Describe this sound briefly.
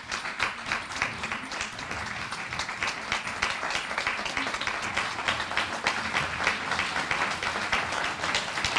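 Audience applauding: many hands clapping steadily throughout.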